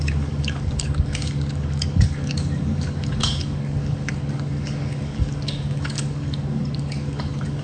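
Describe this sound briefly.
Baby macaques chewing on pieces of cooked meat: a scatter of short smacks and clicks, over a steady low hum.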